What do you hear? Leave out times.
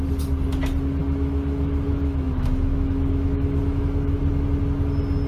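Alexander Dennis Enviro 400 double-decker bus engine, heard from inside the lower deck, idling with a steady hum.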